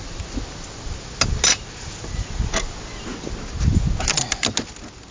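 Plywood inner cover of a beehive being pried loose from the hive box: a string of sharp clicks and cracks, the loudest about one and a half seconds in, then a quick cluster of them near the end.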